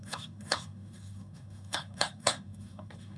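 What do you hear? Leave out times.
Kitchen knife cutting peeled apples on a wooden cutting board: sharp knocks of the blade on the board, many in quick runs, over a steady low hum.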